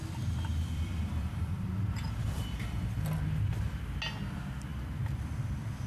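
A few light metal clicks and taps as a steel wedge and a small level are worked against a socket olet tacked on a steel pipe, over a steady low background hum.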